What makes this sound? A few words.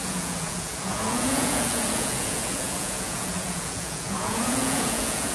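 rowing machine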